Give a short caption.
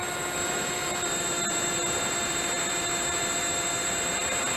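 RC model airplane's motor and propeller running with a steady whine, heard from the plane's onboard camera over a rush of wind.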